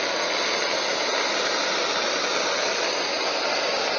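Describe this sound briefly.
Aerosol whipped cream can spraying in one long, continuous hiss.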